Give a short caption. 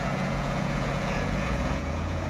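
Hyundai HL635L wheel loader's diesel engine running continuously, its note stepping up and down several times as the machine is driven and the bucket is worked to tip sand into a truck.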